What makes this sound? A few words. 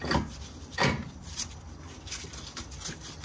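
impact wrench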